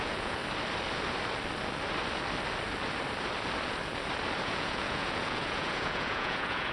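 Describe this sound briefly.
An RC car heard from a camera mounted on it.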